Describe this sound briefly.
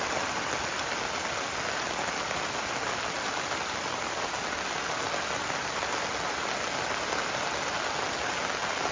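Heavy rain falling steadily on the ground and surrounding surfaces, an even unbroken hiss of drops.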